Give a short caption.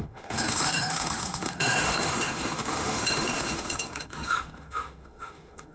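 Oreo O's cereal poured from its cardboard box into a glass bowl. First come scattered clicks and box rustling.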